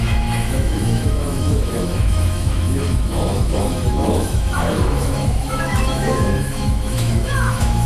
Tallinn Kopli station bar
coffee break in bar at kopli station.
Tallinn, Estonia